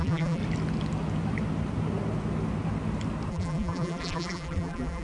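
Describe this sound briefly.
Small waves lapping and trickling over pebbles at the water's edge, with scattered little splashes.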